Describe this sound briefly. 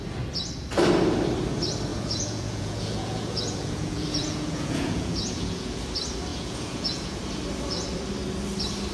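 Steady industrial hum of factory machinery beside a mesh belt furnace line.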